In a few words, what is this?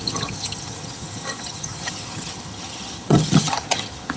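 bucket stirring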